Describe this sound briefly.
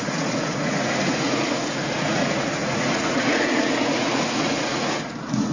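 Garden hose spraying water onto a vinyl projection screen.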